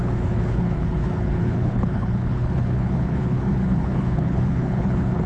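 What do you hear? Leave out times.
Can-Am Outlander ATV engine running steadily while riding.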